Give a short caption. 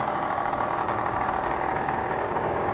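Vespa ET2's 50cc two-stroke scooter engine idling steadily.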